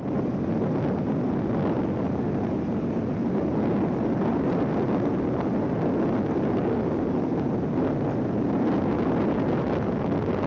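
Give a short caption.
Loud, steady wind buffeting a phone's microphone on an open beach, over the wash of ocean surf.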